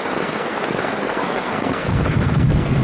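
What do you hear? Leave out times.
Heavy downpour: steady, dense rain falling on roofs and leaves.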